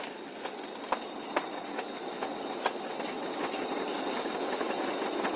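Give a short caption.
Steel wheels rolling along old jointed railway track: a steady rattling rumble with sharp clicks as the wheels cross rail joints, and a thin steady high whine throughout.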